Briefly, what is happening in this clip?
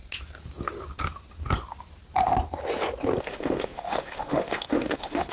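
Close-miked crunching and chewing of a long stick of chalk coated in wet Uzbek blue clay: dense, crisp crunches as pieces are bitten off and chewed, without pause.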